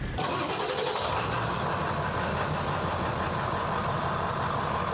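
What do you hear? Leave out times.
Ford 7.3 L Powerstroke turbodiesel V8 on a performance tune, accelerating hard: the engine note climbs with the revs and drops back at each shift, over several short passes that cut abruptly from one to the next.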